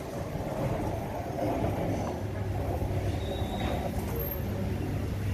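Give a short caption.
Steady low hum of the high-speed ferry Santorini Palace's machinery on its vehicle deck while passengers disembark, with footsteps and a wheeled suitcase rolling over the deck, and a single sharp knock late on.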